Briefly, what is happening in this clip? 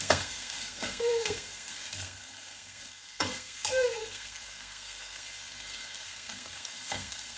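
Mushrooms, chicken and vegetables sizzling in an oiled frying pan as a spatula stirs them.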